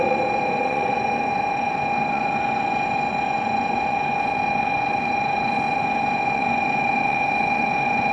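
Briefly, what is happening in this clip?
Steady electrical whine made of several fixed tones, one high and one mid-pitched, unchanging throughout, over a light hum of platform ambience.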